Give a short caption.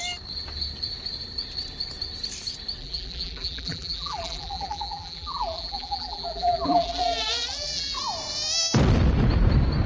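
A steady, high-pitched insect trill like chirping crickets, with short wavering buzzy tones over it now and then.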